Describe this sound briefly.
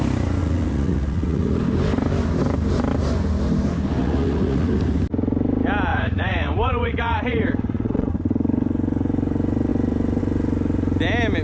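Can-Am ATV engine running steadily as the quad is ridden along dirt trails, with short bursts of voices calling out over it several times.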